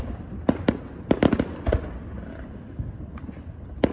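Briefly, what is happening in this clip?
Fireworks going off in a long run of sharp bangs and pops, some bunched in quick clusters, with a low rolling rumble after the bigger ones.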